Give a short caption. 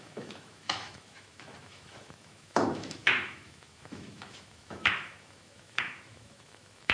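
Pool balls clacking during a game of eight-ball.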